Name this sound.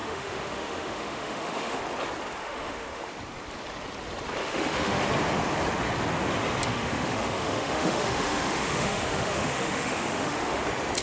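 ocean waves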